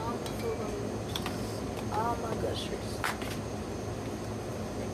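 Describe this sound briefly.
Wire shopping cart rolling across a concrete store floor: a steady low rumble from its wheels.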